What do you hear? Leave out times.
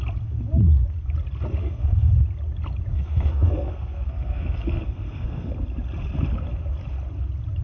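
Underwater sound heard through a submerged camera: a steady, muffled low rumble with bubbling and scattered short clicks and knocks throughout.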